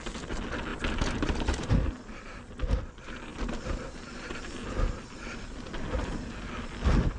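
Mountain bike riding a dirt trail: steady tyre and rattle noise with several heavy low thumps, the loudest near the end.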